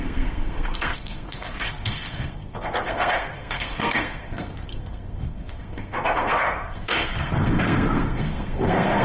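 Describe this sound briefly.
Irregular handling noises: a scattered series of knocks, clicks and rustles, louder in a few places.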